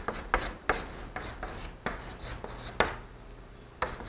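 Chalk writing on a blackboard: a quick irregular run of taps and scratchy strokes as characters are written, with the sharpest tap about three seconds in.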